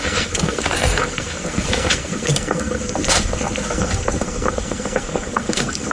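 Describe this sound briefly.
Water sloshing and splashing beside a small boat as a little green sunfish is reeled up and lifted out, with scattered light clicks and taps from the rod, line and fish being handled.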